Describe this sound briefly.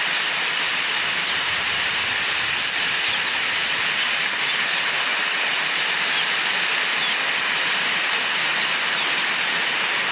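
Steady rain falling, the first rain of the season: an even, unbroken hiss that holds at the same level throughout.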